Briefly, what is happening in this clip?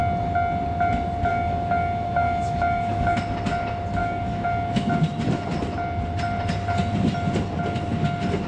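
JR Kyushu KiHa 200 diesel railcar passing over a level crossing, its engine rumbling and its wheels clacking over the rail joints, while the crossing's warning bell rings steadily.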